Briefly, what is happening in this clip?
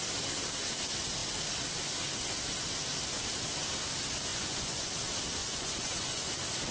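AV-8B Harrier's Pegasus vectored-thrust turbofan running with a loud, steady rushing roar and a thin high whine.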